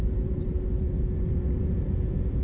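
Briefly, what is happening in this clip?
Cabin noise of an Airbus A320neo taxiing after landing, heard from a window seat over the wing: a steady low rumble with a constant hum.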